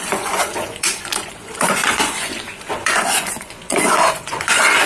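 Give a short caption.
A metal ladle stirring and scraping thick mutton curry in an aluminium pressure-cooker pot, in irregular strokes.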